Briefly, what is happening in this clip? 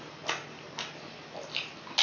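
Close-up eating sounds.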